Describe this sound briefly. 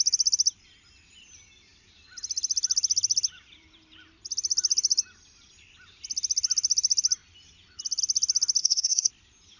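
Chipping sparrow singing.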